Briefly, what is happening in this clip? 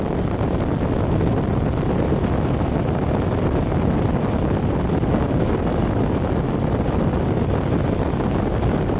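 An AH-64D Apache's auxiliary power unit running steadily, an even rushing noise heard inside the cockpit, with the main engines not yet started.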